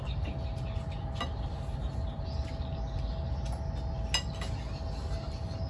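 Spoons and chopsticks clinking now and then against bowls and plates while people eat: a few sharp clinks, the loudest about four seconds in and two close together near the end, over a faint steady hum.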